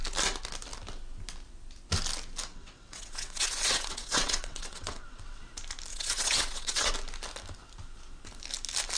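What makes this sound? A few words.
card pack wrapper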